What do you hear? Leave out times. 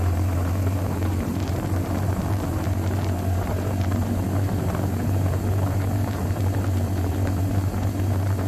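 Mutt Akita 125's 125cc single-cylinder four-stroke engine running steadily through a slash-cut exhaust freshly repacked with glass fibre packing, which the owner thinks has made it louder.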